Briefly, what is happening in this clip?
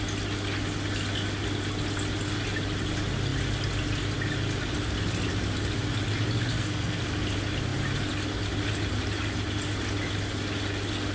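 Aquarium filter running: a steady low hum with water trickling and dripping.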